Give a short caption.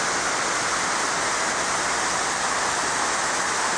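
Steady rushing of water falling down the walls of the 9/11 Memorial's reflecting pool, a large man-made waterfall.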